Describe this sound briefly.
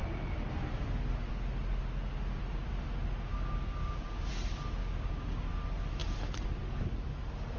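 Steady rumble of road traffic from the street below an elevated subway platform.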